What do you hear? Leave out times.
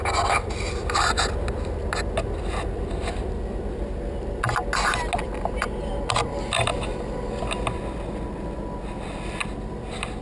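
Handling noise from a shotgun carrying a gun-mounted microphone: scrapes, rubbing and a few sharp clicks as the gun is held and shifted.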